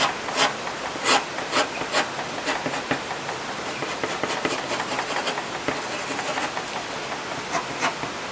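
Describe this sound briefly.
Pen nib scratching across paper in quick, short strokes, the sound of hatching lines being inked, coming in runs with quieter pauses between.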